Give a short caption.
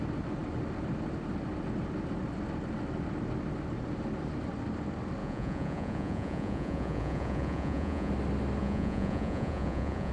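1999 Nova Bus RTS with a Cummins ISC inline-six diesel, heard from the rear seats inside the bus as it drives, engine running steadily.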